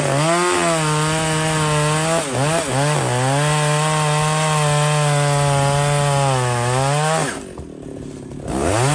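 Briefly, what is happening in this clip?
Two-stroke chainsaw cutting through a log, running at high revs under load with short dips and rises in pitch as the throttle is eased and opened.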